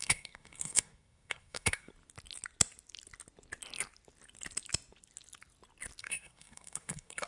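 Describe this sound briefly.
Sharp clicks and taps from lip gloss tubes handled at the microphone.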